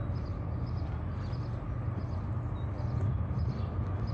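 Outdoor ambience: birds chirping repeatedly in short high notes over a steady low rumble.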